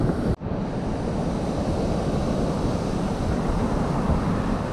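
Strong onshore wind buffeting the microphone over rough surf breaking on the beach: a steady, rumbling rush. The sound drops out for a split second about half a second in.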